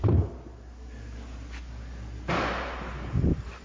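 A hatchback's carpeted boot floor cover is dropped into place with a low thud. Then the tailgate swings down and shuts with a thud and a sharp latching knock near the end.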